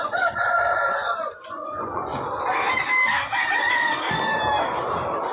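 Chickens calling and clucking: one long call near the start, then many birds calling over one another from about two and a half seconds in.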